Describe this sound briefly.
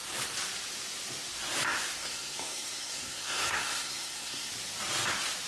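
Kitchen knife slicing an onion into half rings on a plastic cutting board.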